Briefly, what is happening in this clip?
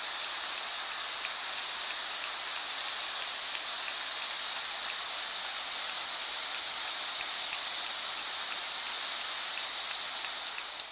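Several ground-mounted cold spark fountains burning with a loud, steady hiss and a faint crackle of sparks.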